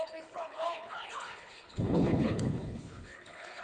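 A basketball bouncing on a hardwood gym floor during play, with faint voices in the hall. About halfway in, a sudden burst of noise starts and fades over about a second.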